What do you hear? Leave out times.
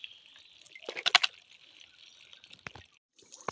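Water dripping and splashing as small fish are shaken out of a wet mesh net trap into a plastic bucket.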